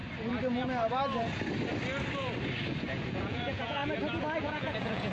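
Men talking, with a steady hum of road traffic behind. A brief high steady tone, like a horn, sounds near the end.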